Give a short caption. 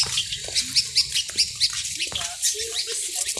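Many small birds chirping: a dense scatter of short, high chirps overlapping one another.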